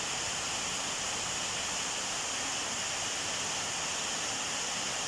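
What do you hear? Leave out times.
Steady high hiss.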